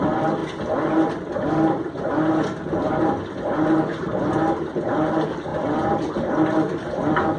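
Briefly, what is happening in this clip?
Whirlpool Xpert System Smart Load top-loading washer agitating a load of clothes in water during the wash cycle.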